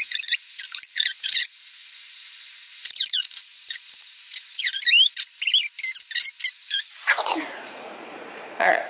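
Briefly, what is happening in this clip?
High-pitched squeaky chatter in quick bursts.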